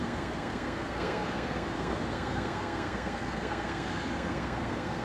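DD51 diesel-hydraulic locomotive's engines running steadily as it approaches slowly, hauling a train of oil tank wagons, with a steady whine over the engine noise.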